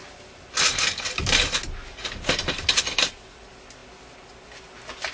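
A run of clacks, clicks and scrapes of hard objects being handled, starting about a second in and lasting a couple of seconds, then a few faint clicks near the end.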